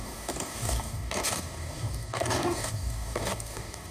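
Hard objects being handled: a few sharp knocks and a short scrape, with one louder knock a little after two seconds in that rings briefly.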